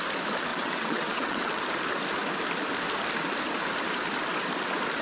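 Steady rushing of a flowing river.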